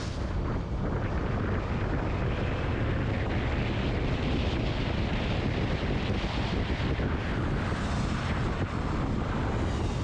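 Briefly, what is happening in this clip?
Kawasaki Z900RS's 948 cc inline-four with its 4-into-1 exhaust running at speed, under heavy wind rush on the microphone.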